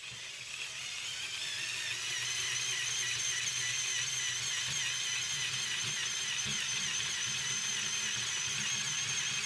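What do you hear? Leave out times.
Small electric motor and gears of a LEGO train whirring steadily as it hauls the train up a steep track.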